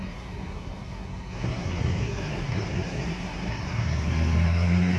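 Car engine and road rumble heard from inside the cabin, growing louder about one and a half seconds in and loudest near the end.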